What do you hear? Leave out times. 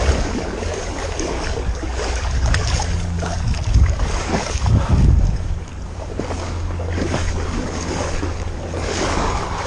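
Water splashing and sloshing in irregular bursts as a hooked steelhead is played in a shallow creek, over a low wind rumble on the microphone.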